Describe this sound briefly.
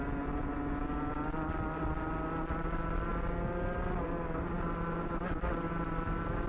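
Rotax Mini Max 125cc two-stroke kart engine, heard on board at full race pace. Its pitch climbs steadily as the kart accelerates and drops back each time it slows for a corner, several times over.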